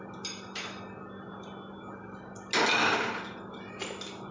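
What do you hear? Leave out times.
Pots, dishes and utensils being handled: about six separate clinks and knocks.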